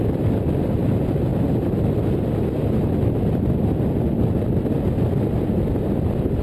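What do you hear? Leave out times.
Westfield clubman car's Honda S2000 four-cylinder engine running hard at speed, heard under heavy wind rush in the open cockpit.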